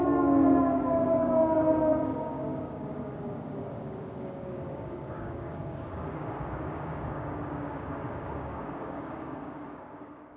Alarm horn attention bombardier aircraft nuclear ww2 raid siren
Recording of civil air-raid defense signal siren during test run. Recorder DR100 mk3.
air, air-raid, airhorn, alarm, civil, defense, disaster, emergency, federal, horn, hurricane, nuclear, raid, signal, siren, test, tornado, tsunami, warning, ww2